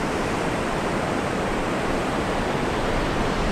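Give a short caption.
Atlantic surf breaking and washing onto a sandy beach: a steady, dense rush of waves that swells a little now and then without ever dropping away.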